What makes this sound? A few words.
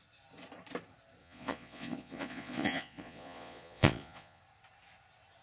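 dishes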